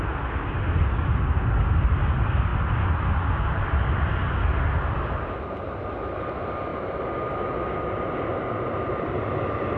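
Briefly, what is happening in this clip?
Jet airliner engines in three takes.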